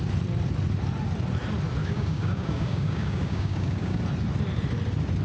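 Several motorcycle engines running at low speed together in a slow-moving group, a steady loud rumble with no breaks.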